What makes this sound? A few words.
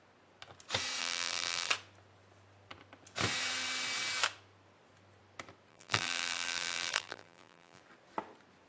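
electric screwdriver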